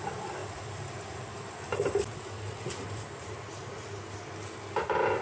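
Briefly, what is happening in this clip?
Pork and onions sizzling steadily in a frying pan over a gas burner.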